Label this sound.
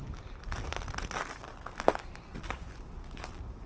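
footsteps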